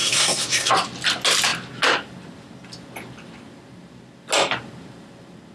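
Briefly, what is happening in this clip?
Small objects being handled and set down on a tabletop.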